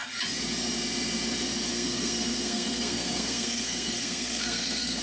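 A 6-inch, 3450 rpm bench grinder fitted with a Scotch-Brite wheel, running steadily with a hum and a high whine, as a 303 stainless steel shaft is held to the wheel to deburr and polish it. The sound starts abruptly just after the start.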